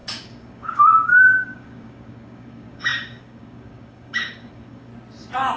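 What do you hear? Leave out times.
African grey parrot whistling and calling.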